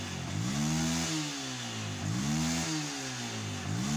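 Yamaha Vixion's single-cylinder engine blipped three times, each rev climbing and falling back to idle. With its faulty regulator-rectifier replaced, it now takes throttle without stalling.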